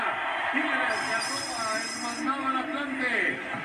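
A referee's whistle blown once as the final whistle ending the match: one steady high blast of about a second and a half, starting about a second in, heard through a television's speaker over the broadcast's voices.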